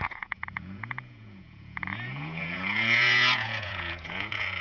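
4x4 SUV engine revving up and down several times under load as it climbs out of a creek up a steep bank. The longest and loudest rev comes about three seconds in, and a few sharp clicks sound in the first second.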